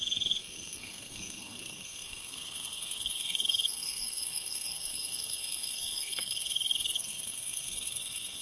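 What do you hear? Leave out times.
Night insects, crickets or bush crickets, chirping in steady repeating high trains.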